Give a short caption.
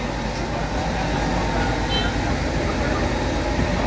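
Cabin noise inside an electric minibus on the move: a steady rumble of the road and tyres through the body.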